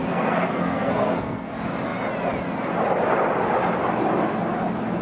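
Jet noise from a close formation of four BAE Hawk T1 trainers flying overhead, a steady loud rush of turbofan engine sound.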